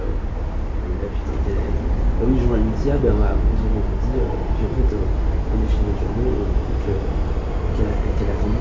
Rixensart, Belgique - Genval station
The Genval station. Someone is phoning just near me and a few time after the train arrives. Passengers board inside the train ; it's going to Brussels. A few time after, a second train arrives. It's not stopping in the station.